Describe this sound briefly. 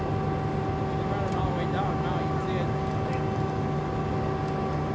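A steady engine drone with several constant tones, unchanging throughout, with faint voices in the background.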